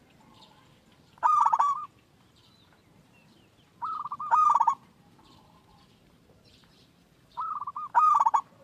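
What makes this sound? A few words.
zebra dove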